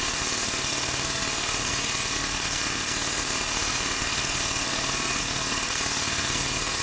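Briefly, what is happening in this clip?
Loud, steady hiss of static that does not change at all.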